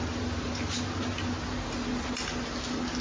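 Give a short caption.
Several sharp, light metal clicks at uneven intervals, the kind made by a hex key and bolts while a chair is being screwed together, over a steady low hum.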